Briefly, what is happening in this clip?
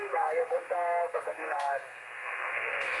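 Amateur radio operators' voices on a 40-metre net, received on a Kenwood HF transceiver's speaker in single sideband. The voices sound thin and narrow over background hiss, and are an example of skip-signal reception.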